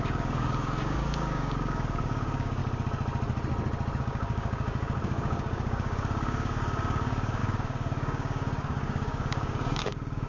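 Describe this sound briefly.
Royal Enfield Classic motorcycle's single-cylinder engine running steadily as the bike climbs a rough track, heard from the rider's seat.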